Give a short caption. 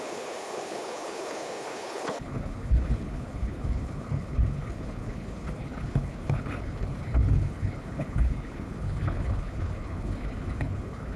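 Wind rumbling on the microphone and water moving around a kayak.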